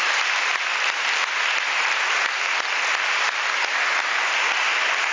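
A congregation applauding: a dense, steady round of clapping.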